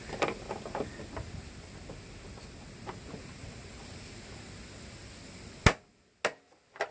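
A few faint taps, then three sharp clicks about half a second apart near the end, as parts of a small engine's shroud and recoil starter are handled and fitted.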